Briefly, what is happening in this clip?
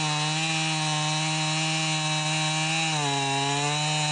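Two-stroke gas chainsaws at full throttle cutting through a hardwood log, the engine note sagging and picking back up as the chain loads in the wood.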